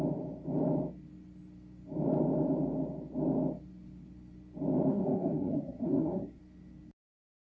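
Normal vesicular breath sounds from an auscultation recording of a healthy lung: three breath cycles, each a longer rustling inhalation followed by a shorter exhalation, over a faint steady hum. The recording stops about six and a half seconds in.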